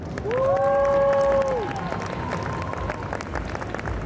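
Audience applauding, with a few voices holding long cheering calls over the first two seconds.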